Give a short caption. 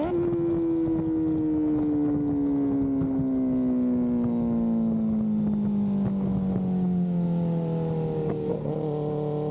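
Kawasaki ZX-4RR's 399 cc inline-four revving under acceleration on track, its pitch climbing and stepping at gear changes.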